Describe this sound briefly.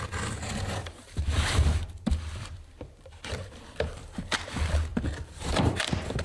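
Cardboard shipping box being handled and opened by hand: irregular thunks and knocks as it is shifted about, with stretches of scraping and rustling cardboard as the flaps are pulled open.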